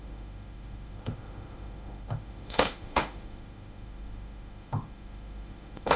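Scattered sharp clicks and light ticks of small metal fly-tying tools being handled at the vise during a whip finish on the fly's head. The loudest pair comes about three seconds in, with another pair near the end.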